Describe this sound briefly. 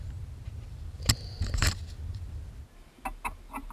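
Tools working on a Suzuki Burgman 400's rear brake caliper: irregular small metallic clicks, taps and scrapes.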